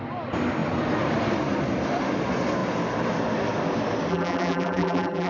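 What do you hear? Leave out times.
Jet airplane passing low overhead.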